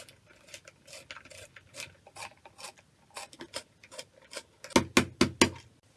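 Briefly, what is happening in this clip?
Pencil being sharpened in a small plastic shinkansen-shaped pencil sharpener on a plastic bottle: irregular crunchy scraping and clicking as the blade shaves the wood.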